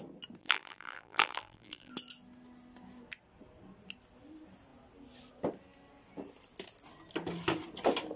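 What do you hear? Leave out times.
Hand tools clinking and tapping against metal as bolts are worked off the rear housing of an Isuzu C240 manual transmission: irregular clicks and clinks in clusters.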